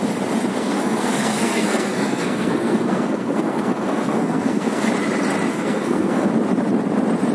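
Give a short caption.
Steady rush of wind and road noise on a phone's microphone from a moving motorcycle, with a few brief louder gusts.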